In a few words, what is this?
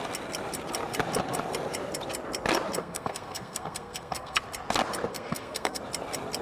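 skateboard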